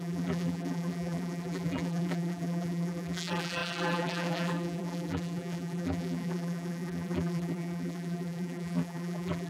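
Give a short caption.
A basketball bounced on an outdoor hard court.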